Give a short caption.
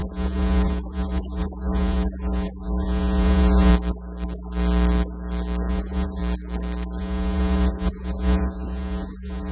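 Loud, steady electrical mains hum in the sound feed, a buzz with many evenly spaced overtones, over a fainter sound that rises and falls.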